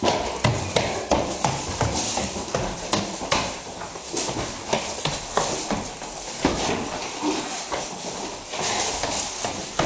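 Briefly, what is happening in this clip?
Footsteps climbing wooden stairs: a quick, steady run of footfalls on the treads.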